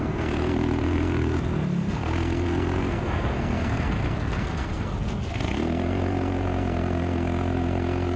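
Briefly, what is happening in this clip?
Off-road buggy's engine, recorded on board, running hard and revving up and down as it is driven over dirt tracks. The pitch rises and falls repeatedly, with brief drops several times as the throttle is lifted.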